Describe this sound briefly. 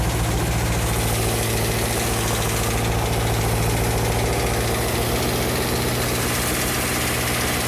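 Jet boat's 458 Chevy V8 running at low speed through open chrome headers, with a broken roller rocker.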